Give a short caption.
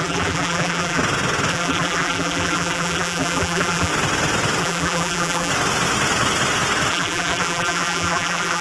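New Holland TT4.90 tractor's diesel engine running steadily with a knocking clatter.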